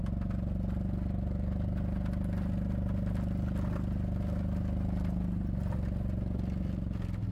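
Small utility vehicle's engine running steadily as it drives, heard from inside its cab, with light scattered rattling from the roof that the driver guesses is ice. Near the end the engine note changes and settles as the vehicle slows to a stop.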